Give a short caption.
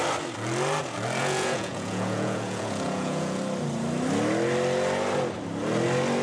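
Mud truck on tractor tires running its engine near full throttle as it churns through a deep mud pit.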